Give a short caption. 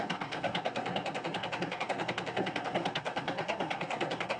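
Antique tractor engine running steadily under load, driving a threshing machine by a long flat belt: a fast, even mechanical clatter.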